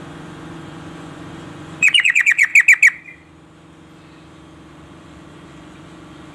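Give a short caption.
Female yellow-vented bulbul (trucukan) calling.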